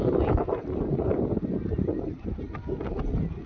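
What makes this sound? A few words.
wind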